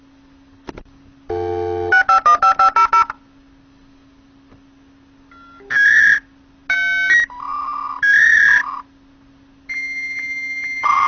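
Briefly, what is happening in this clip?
56K dial-up modem connecting.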